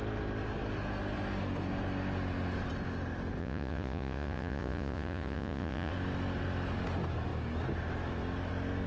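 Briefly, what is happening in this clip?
Off-road vehicle engine running hard and loud, its pitch rising and falling again and again as the throttle is worked through a mud ride.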